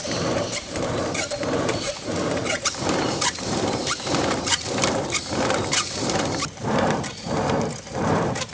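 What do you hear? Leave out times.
Hand-driven clay blower whirring as its wooden spindle is spun back and forth in the clay housing, forcing air into a fire.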